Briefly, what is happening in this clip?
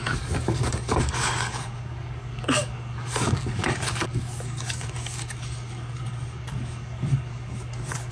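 Paper album inserts being handled and unfolded.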